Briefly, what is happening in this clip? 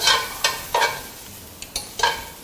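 Spatula scraping and knocking against a non-stick wok while pan-fried mushroom pieces are stirred and scooped out, in irregular scrapes with a few quick clusters of strokes.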